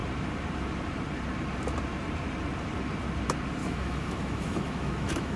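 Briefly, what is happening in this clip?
Steady low hum inside a parked truck's cabin.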